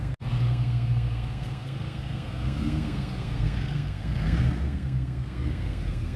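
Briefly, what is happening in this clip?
Several sports car engines in turn.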